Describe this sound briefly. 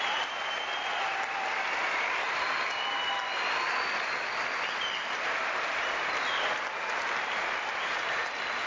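A large audience applauding steadily, with scattered cheers and voices over the clapping.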